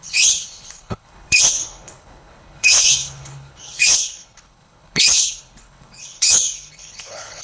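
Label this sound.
lovebird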